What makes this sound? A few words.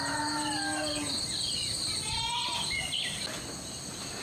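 rooster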